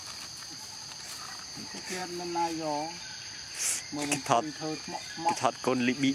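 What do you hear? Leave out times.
Insects drone steadily and high-pitched in the background.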